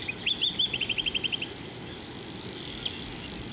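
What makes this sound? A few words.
bird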